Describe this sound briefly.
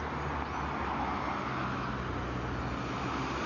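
Car traffic: several car engines running and moving past together as a steady din, their pitches rising and falling as different cars come and go.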